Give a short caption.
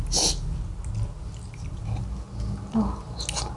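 Close-miked mouth sounds of eating spicy fried chicken by hand: chewing and smacking.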